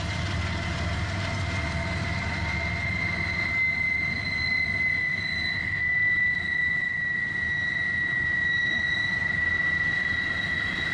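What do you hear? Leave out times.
Double-stack intermodal freight train rolling past, its cars rumbling and clattering steadily, with a long high-pitched wheel squeal that holds through most of the passage.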